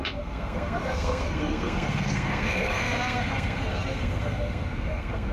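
Indistinct voices talking in the background over a steady low rumble, with two sharp clicks right at the start.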